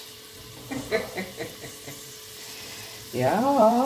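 Sliced red onion frying in olive oil in a pan: a soft, steady sizzle, with a few light crackles about a second in.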